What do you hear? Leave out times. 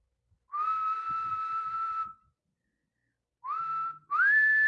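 A person whistling three notes, each sliding up into a held pitch: a long note, a short one at the same pitch.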